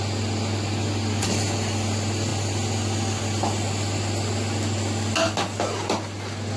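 A spoon knocks three times against a large cooking pot about five seconds in, as butter is worked into the cooked-down grated carrots. Two fainter clicks come earlier, over a steady low hum.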